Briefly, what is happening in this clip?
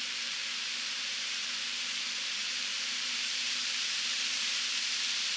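HO scale model freight train rolling through a spiral helix: a steady rushing clatter of many metal wheelsets on nickel silver track.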